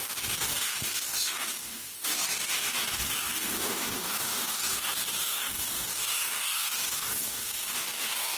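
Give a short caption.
Trigger steam gun of an LPG-fired 12-bar steam car washer blowing steam onto car bodywork: a loud, steady hiss, set to a middle wet-dry mix.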